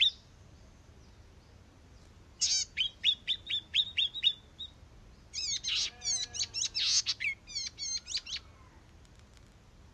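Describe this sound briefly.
Caged red-headed cisticola (kecici padi kepala merah) singing.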